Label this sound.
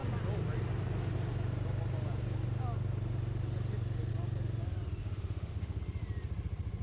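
race car engine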